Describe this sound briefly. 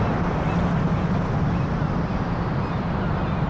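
Seaside ambience: a steady rush of surf and wind under a low steady hum.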